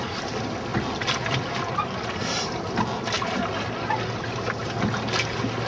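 Wooden rowboat being rowed by two boatmen: a steady rushing noise of the boat moving over the water, with scattered short knocks from the oars.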